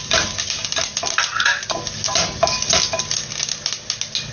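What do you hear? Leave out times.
Mustard and cumin seeds spluttering in hot oil in a stainless steel pot: irregular sharp pops and crackles, the sign that the oil is hot enough for tempering.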